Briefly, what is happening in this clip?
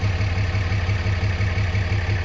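Ram 2500's 6.7-litre Cummins inline-six turbo diesel idling steadily, with an even low pulse.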